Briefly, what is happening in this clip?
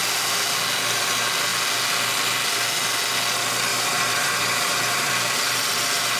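Small belt grinder running steadily, a constant motor hum under belt hiss, as a knife blade is held to the belt to sharpen the edge.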